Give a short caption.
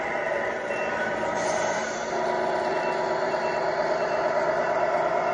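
1/14 Tamiya Grand Hauler RC semi truck's onboard sound unit playing a steady simulated truck engine with repeated high reversing beeps as the truck backs up.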